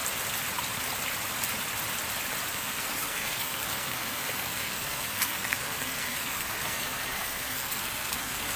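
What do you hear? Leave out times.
Shallow stream running steadily, an even hiss of water, with a few scattered sharp ticks.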